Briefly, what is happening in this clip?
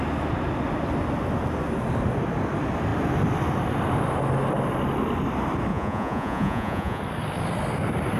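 Road traffic on a city street: cars driving past in a steady rush of engine and tyre noise.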